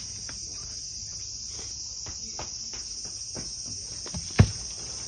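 A steady, high-pitched drone of cicadas from outside, with scattered light taps and one dull thump about three-quarters of the way through.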